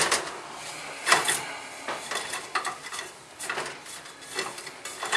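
Small hard objects being handled on a workbench: an irregular string of clicks, clinks and light knocks, the sharpest near the start and about one and a half seconds in, then smaller ones.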